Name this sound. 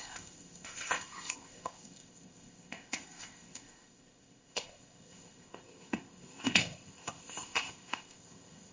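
pressure cooker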